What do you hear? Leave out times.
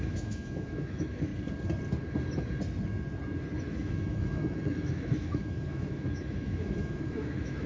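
Loaded aluminum coal cars of a long freight train rolling past close by: a steady low rumble of wheels on rail, with scattered clicks and clanks over the rail joints. A thin, steady high-pitched squeal from the wheels runs under it.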